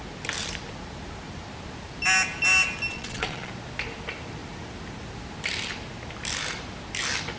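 Ratcheting torque wrench clicking in short bursts as bolts on an LS V8 engine block are run down to 18 foot-pounds: two rapid ratchet runs about two seconds in, then four shorter strokes about a second apart later on.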